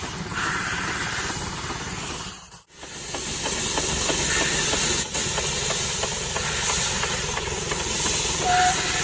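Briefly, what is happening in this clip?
Steam rotary snowplow cutting through deep snow: a steady rush of steam and thrown snow.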